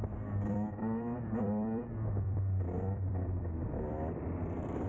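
Two-stroke dirt bike engines revving, pitch climbing and dropping back several times as the bikes accelerate through the gears.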